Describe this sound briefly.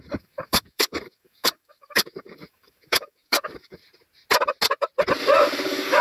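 Pneumatic nail gun firing about a dozen sharp shots in quick, uneven succession, nailing a glued plywood-and-pine lid frame together.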